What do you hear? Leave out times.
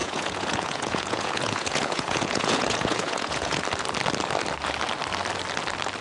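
Heavy, steady rain of a downpour, countless drops pattering densely on the grass and the wet metal body of a truck camper.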